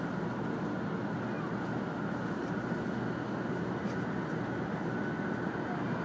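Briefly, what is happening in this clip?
Steady running noise heard inside the passenger cabin of a 500 Series Shinkansen travelling at speed: a continuous rumble and rush of wheels on rail and air.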